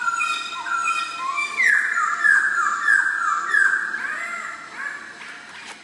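Black-throated laughingthrush singing: a quick run of clear whistled notes stepping downward, then about four loud downward-slurred whistles in a row, trailing off into softer notes.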